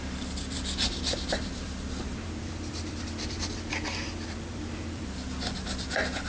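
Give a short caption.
Kitchen knife slicing kiwi and orange on a bamboo cutting board: soft cutting and scraping, with a few sharp knocks of the blade on the board.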